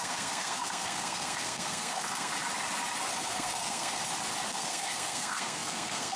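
Pencil scratching faintly on paper as it hatches shading, with one sharper tick about five and a half seconds in.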